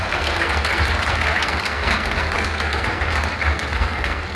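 Audience clapping between tracks at an industrial techno gig, many close hand claps over a steady low rumble, through an old mobile phone's microphone.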